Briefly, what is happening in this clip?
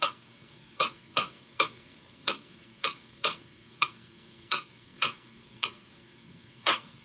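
Stylus tip tapping and clicking against the glass of an interactive touchscreen display while handwriting.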